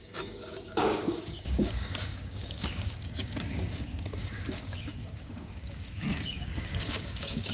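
Six-week-old puppies scrambling over a pile of logs: claws scratching and tapping on the wood in many small clicks and scrapes, with a short puppy squeal about a second in.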